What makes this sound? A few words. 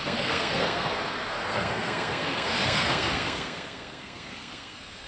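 ocean waves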